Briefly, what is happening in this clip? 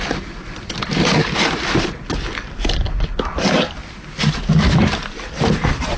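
Handling noise.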